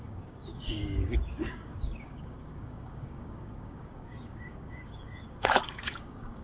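Open-air ambience with wind rumbling on the microphone and a few faint bird calls. About five and a half seconds in come two sharp knocks close together.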